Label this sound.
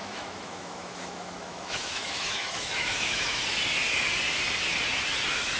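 vacuum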